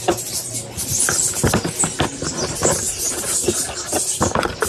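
Sticky slime being pulled and stretched by hand out of a plastic tub, making irregular wet clicks and pops.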